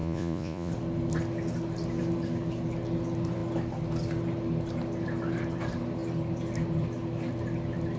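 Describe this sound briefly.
Pomeranian puppy lapping soft food off a spoon: quick, irregular small wet licking clicks, over a steady low hum.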